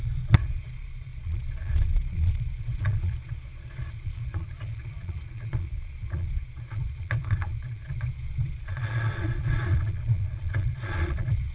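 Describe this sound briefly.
Wind rumbling on the microphone and water rushing along the hull of a Smaragd keelboat under sail, surging with the gusts, with a few sharp knocks.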